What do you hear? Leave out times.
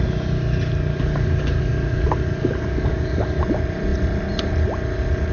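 A steady low engine hum with a constant tone through it, and a few faint short chirps over it.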